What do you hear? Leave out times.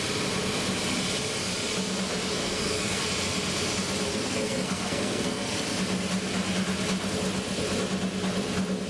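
Abrasive wheel of a Fox 2C swing frame cut-off machine grinding through a heavy metal casting: a continuous harsh grinding hiss with a steady tone underneath.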